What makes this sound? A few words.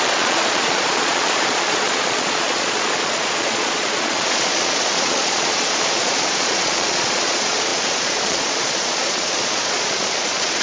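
creek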